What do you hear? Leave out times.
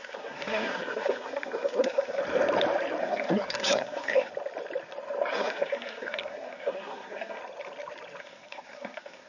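Muffled water gurgling and sloshing around a camera held underwater.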